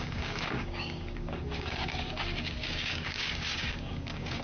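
Tissue paper crinkling and rustling in short bursts as it is folded back inside a box, with one sharper tap a little under a second in.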